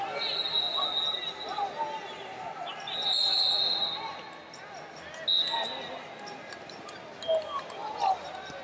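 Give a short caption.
Busy wrestling-tournament arena.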